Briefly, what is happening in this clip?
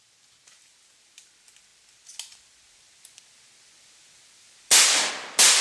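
Three shots from a Benelli Super 90 semi-automatic 12-gauge shotgun.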